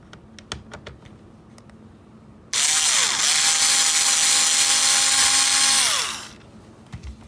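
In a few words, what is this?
power screwdriver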